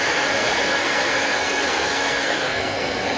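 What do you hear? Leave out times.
Handheld hair dryer blowing steadily close by: a full rush of air with a faint steady whine in it. The tone of the rush shifts slightly a few times as the dryer is moved around the hair.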